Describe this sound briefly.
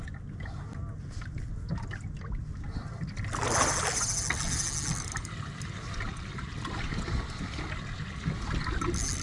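Wind rumbling on the microphone out on the water, with two short high-pitched rasping bursts.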